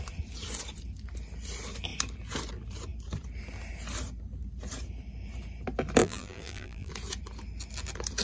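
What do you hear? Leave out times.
Orange slime squeezed and kneaded by hand, with scattered sharp clicks and pops.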